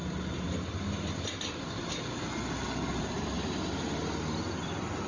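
A Hino fuel tanker truck's diesel engine running as the truck drives close past, a steady engine hum under road noise.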